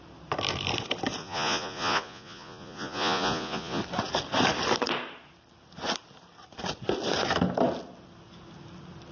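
Cardboard box and plastic wrapping rustling and crinkling as a lamp is handled and drawn out of its box, in two stretches with a few sharp clicks.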